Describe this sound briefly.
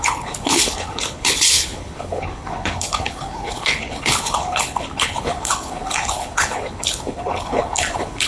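Close-miked chewing and mouth sounds: frequent sharp clicks and wet smacks all through, with chopsticks tapping now and then on a stainless steel tray.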